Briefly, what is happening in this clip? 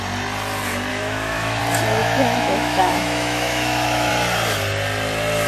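Petrol backpack brush cutter running at high speed while cutting grass, its engine note dipping briefly a couple of times as the throttle eases. A few sharp clicks sound over it.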